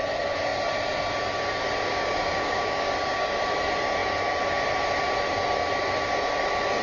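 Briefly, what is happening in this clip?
Hairdryer running steadily, a high motor whine over the rush of blown air, drying out a water-soaked boiler flow sensor.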